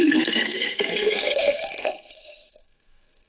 Water being poured into a metalic drink bottle until it is almost full.